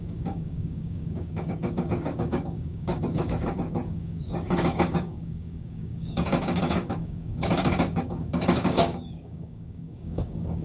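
A skunk's claws scrabbling on the wire mesh of a cage live trap as it crosses into a second trap, making the traps rattle. The rapid clicking comes in several bursts, the loudest near the end.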